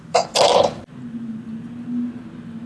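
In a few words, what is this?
human voice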